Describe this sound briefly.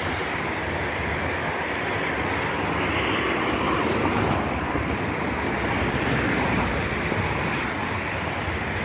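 Steady wind rumbling on the microphone, mixed with the hiss of road traffic passing below.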